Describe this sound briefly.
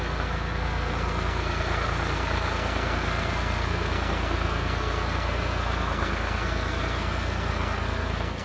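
Ford 3000 tractor's three-cylinder engine running steadily.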